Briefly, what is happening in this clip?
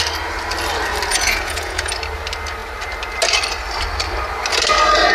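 Car keys jangling, with a scatter of metallic clicks as they are handled at the ignition.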